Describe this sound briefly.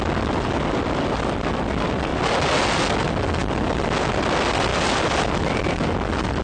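Wooden roller coaster train running along its wooden track: a loud rush of wind on the microphones over the rumble of the wheels on the track.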